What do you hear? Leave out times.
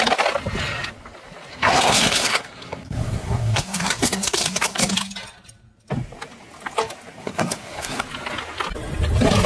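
A car's tyre rolling over and crushing objects one after another.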